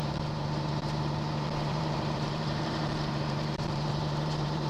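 Peterbilt 379's diesel engine running steadily with an even, low drone, heard inside the cab as the truck moves slowly.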